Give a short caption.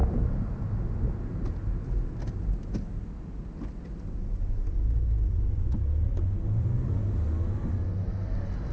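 2001 Porsche Boxster's flat-six engine running as the car drives with the top down, mixed with wind rumble on the microphone and road noise.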